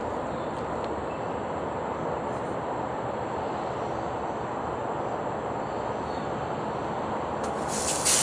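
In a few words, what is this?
meat sizzling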